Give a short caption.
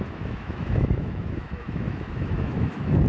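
Wind buffeting the microphone.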